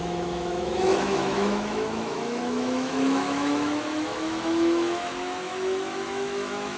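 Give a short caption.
Magnuson-supercharged 6.2 L LT1 V8 of a 2019 Camaro SS running on a chassis dyno.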